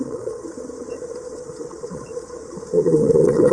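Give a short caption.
Scuba diver breathing through a regulator, heard underwater.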